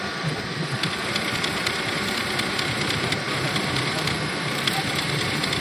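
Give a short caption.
Slotting machine cutting gear tooth flanks with a single-point tool bit: a steady mechanical clatter of the reciprocating ram and cutting, with a few sharp clicks.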